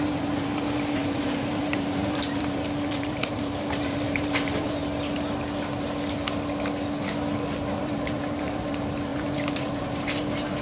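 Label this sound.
rooster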